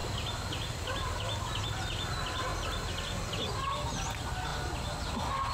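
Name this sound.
chickens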